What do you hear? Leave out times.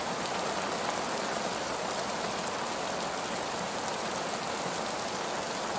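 Heavy rain falling steadily on a paved parking lot.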